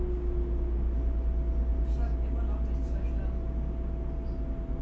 S-Bahn, Am Hauptbahnhof, Frankfurt am Main, Deutschland - S-Bahn to the airport
Ride to the airport in a very empty train...